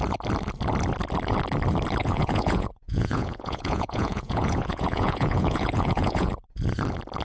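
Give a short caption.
Water rushing and splashing down a shallow rocky stream cascade. The recording repeats in a loop.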